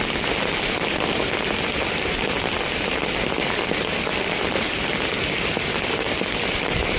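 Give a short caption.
Steady rain.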